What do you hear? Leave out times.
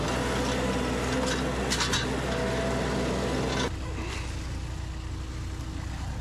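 An engine running steadily, with a few sharp knocks.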